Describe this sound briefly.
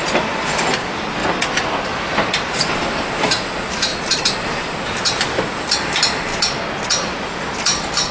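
Van assembly plant floor ambience.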